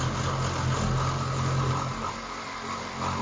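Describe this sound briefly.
Compact cordless reciprocating saw running, its blade sawing through a plastic pipe clamped in a vise.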